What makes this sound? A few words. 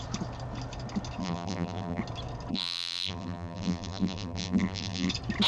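owl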